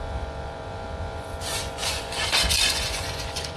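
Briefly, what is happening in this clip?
Handling noise from a carbon fishing rod.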